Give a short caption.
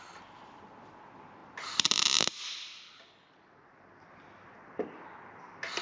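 MIG welder, set to synergy mode, laying two short tack welds on a 1 mm steel repair panel.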